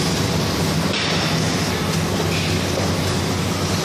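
Steady machinery hum and hiss in a pump room, with a faint knock about a second in.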